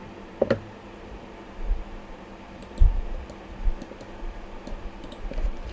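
Computer keyboard and mouse clicks, scattered and irregular, with a few dull low thumps on the desk, the loudest about three seconds in.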